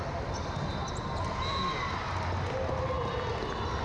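Ambient noise of a large, echoing sports hall during volleyball play: many overlapping voices and shouts from players and spectators, with the thuds of volleyballs being hit.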